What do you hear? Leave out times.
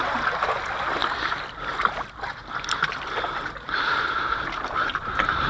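Small sea waves lapping and gurgling against shoreline rocks, rising and falling unevenly, with a few sharp clicks.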